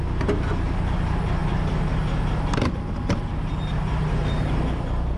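Semi truck's diesel engine running steadily, with a few sharp clicks and knocks about three seconds in; near the end the low rumble grows louder and steadier.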